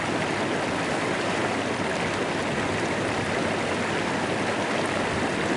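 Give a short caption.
Shallow, rocky stream rushing over boulders in small white-water riffles: a loud, steady rush of flowing water that does not change.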